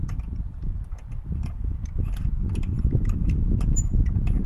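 A run of quick plastic clicks as a RotopaX mount handle is screwed into a container, over a low rumble.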